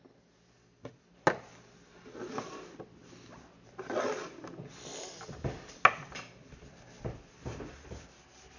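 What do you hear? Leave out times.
Scattered clicks, knocks and light clatter of containers and utensils being handled on a table, with stretches of rubbing and scraping between them.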